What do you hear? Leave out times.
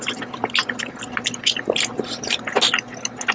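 Close-miked eating of noodles and chicken: wet chewing and mouth smacks in many short, irregular clicks.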